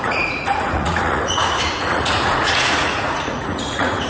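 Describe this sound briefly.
Table tennis rally: the celluloid-type plastic ball knocking on the rackets and bouncing on the table in quick alternation, each hit giving a short ringing ping.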